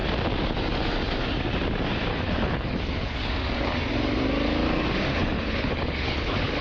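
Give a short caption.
Motorcycle engine running and revving up and down while riding in traffic, with wind rushing over the helmet-mounted microphone and passing traffic.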